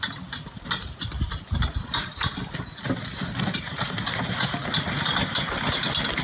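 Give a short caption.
Horse trotting in harness, its hoofbeats a steady run of clops on wet, snow-patched sand.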